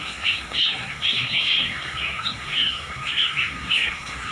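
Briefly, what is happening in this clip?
Songbirds chirping and twittering continuously in quick, overlapping high notes, with a steady thin tone beneath.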